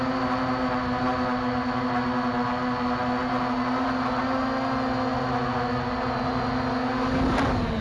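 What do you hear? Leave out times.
Quadcopter drone's motors and propellers whining steadily at one pitch, very close as if picked up on the drone's own camera.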